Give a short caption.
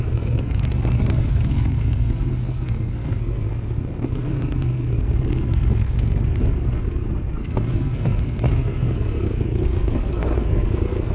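Motorcycle riding heard through a helmet-mounted camcorder's microphone: the engines of a Honda Shadow Aero 1100 V-twin and a Suzuki DR-Z 400SM riding just ahead, under wind noise and rattle on the mic. The engine sound swells and eases several times.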